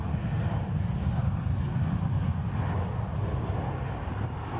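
Jet engines of a twin-engine Delta Airbus A330 airliner running loud as it moves along the runway close by. The sound is a steady deep rumble with a rushing hiss, swelling through the middle and easing slightly near the end.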